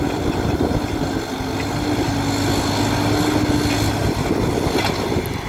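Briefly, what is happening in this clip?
Hidromek 102B backhoe loader's diesel engine working under load.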